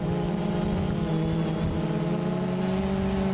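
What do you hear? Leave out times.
DJI Phantom 2 quadcopter's electric motors and propellers whirring, heard from the camera on the drone itself.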